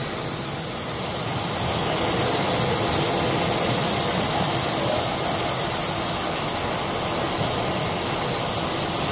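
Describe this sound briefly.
Steady rushing noise with an underlying hum aboard a container ship driving into a storm: wind and breaking sea over the ship's machinery.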